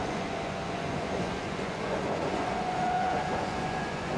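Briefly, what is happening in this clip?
Kintetsu 1230 series train's Hitachi GTO-VVVF traction motors whining in a steadily rising pitch as the train accelerates, heard inside the passenger car. Wheels click over the rails under a running rumble.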